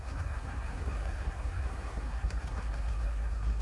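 Steady low rumbling background noise with a few faint clicks.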